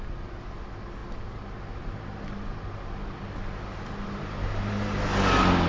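Street traffic: a steady engine hum, with a vehicle passing close about five seconds in, its sound swelling and then fading.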